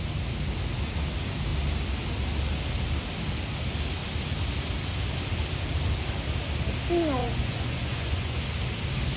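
Steady background hiss with a low rumble underneath. About seven seconds in, one short voice-like call glides down in pitch.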